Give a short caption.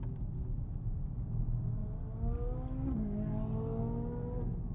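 Porsche Cayenne Turbo's twin-turbo V8 heard from inside the cabin under a steady low rumble of engine and road noise, with occasional sharp clicks.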